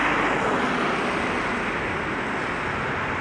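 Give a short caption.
Busy city street traffic: cars running and passing on a wide road, a steady mix of engine and tyre noise.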